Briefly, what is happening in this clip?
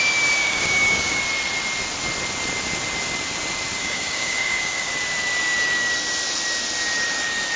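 JetJoe 1400 model jet turbine engine running at around 148,000 rpm: a loud, steady high whine over a strong rushing hiss. The pitch dips a little early on, climbs back.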